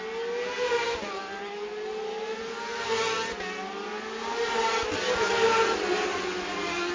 Jacksons Ln, Scarborough, UK - olivers mount road racing ... 2021 ...
bob smith spring cup ... 600cc heat 3 race ... dpa 4060s to MixPre3 ...
22 May 2021, 14:51